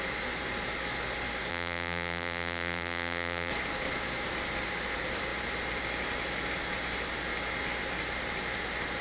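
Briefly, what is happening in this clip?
Steady background hiss with a few faint steady hum tones and no distinct sound events: the room tone of the recording.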